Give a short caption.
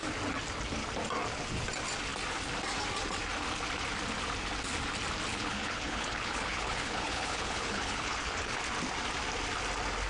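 Food frying in hot oil.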